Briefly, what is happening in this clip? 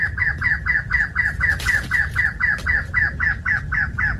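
Bird calling from out of sight.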